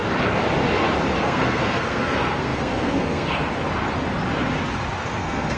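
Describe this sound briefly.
Twin turbofan engines of an Embraer E-Jet regional jet running at takeoff power as it climbs out.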